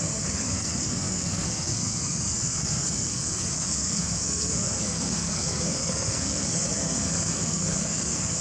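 A steady, high-pitched chorus of insects that holds constant throughout, with a low rumble underneath.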